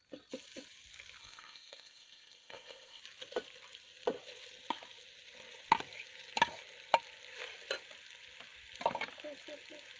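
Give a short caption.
Snake meat and vegetables frying in an aluminium pot, with a steady sizzle, while a metal spatula and spoon stir and toss them, clinking and scraping against the pot's sides.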